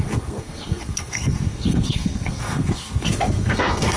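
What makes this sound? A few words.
wrench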